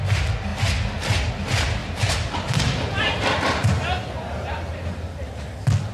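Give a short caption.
A volleyball struck by hand in a rally.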